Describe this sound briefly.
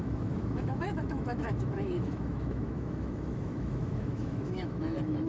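Car cabin road noise while driving: the engine and tyres give a steady low rumble, heard from inside the car.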